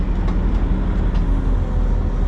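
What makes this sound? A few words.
truck engine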